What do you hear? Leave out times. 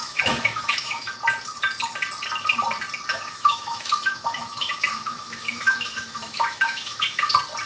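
Tabletop ceramic cascading fountain: water trickling from jug to jug, with a constant, irregular run of small drips and plinks.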